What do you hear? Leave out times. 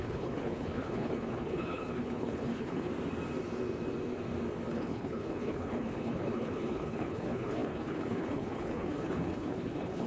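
A Metro-North train of Bombardier Shoreliner coaches rolling steadily past as it departs, with thin high wheel squeals now and then.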